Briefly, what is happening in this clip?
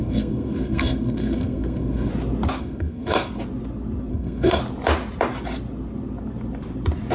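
Kitchen knife cutting and dicing an onion on a cutting board.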